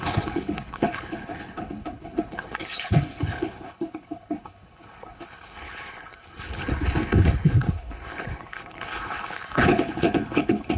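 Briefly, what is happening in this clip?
Sweet potatoes being piled into the metal pan of a hanging scale, knocking and rustling against the metal in several short spells.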